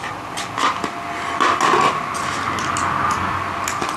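A small screwdriver prying and scraping under the flat cells of a laptop battery pack to cut the tape that holds them to the casing. There are sharp clicks, the loudest about one and a half seconds in, then a steady scraping rustle.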